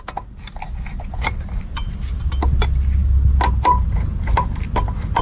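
A screwdriver clicking and scraping against a steel electrical junction box: a run of irregular light metallic ticks, with the loudest clack near the end.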